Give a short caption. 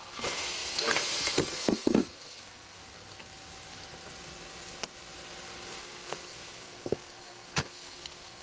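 Burger patties sizzling on a small charcoal grill, with scattered clicks and knocks from handling the food.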